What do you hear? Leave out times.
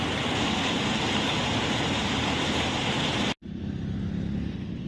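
Heavy rain falling steadily as a loud, even hiss.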